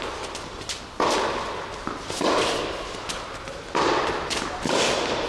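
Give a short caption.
Tennis rally on an indoor court: about six sharp pops of racket strings hitting the ball and the ball bouncing, each ringing out in the hall's echo.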